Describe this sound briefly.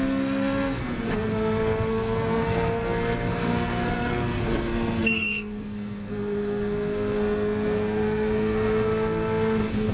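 Lotus Elise 111R's 1.8-litre Toyota four-cylinder, heard from inside the cockpit at full throttle.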